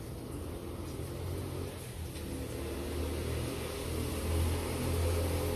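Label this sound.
engine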